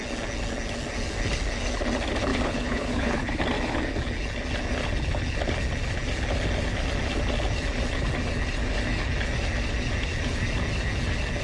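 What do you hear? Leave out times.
A Scott Spark RC full-suspension mountain bike being ridden over dry, dusty trail, heard from an on-bike action camera: steady tyre rumble, drivetrain and frame rattle, and wind on the microphone.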